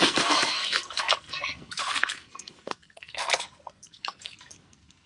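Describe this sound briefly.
A lake trout flopping on wet, slushy ice beside the fishing hole, slapping and splashing in irregular bursts.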